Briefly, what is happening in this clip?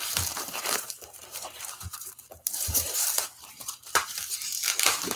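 Clear plastic shrink-wrap being torn and crumpled off a large hardcover book.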